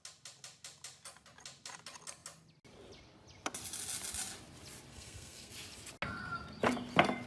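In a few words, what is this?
impact wrench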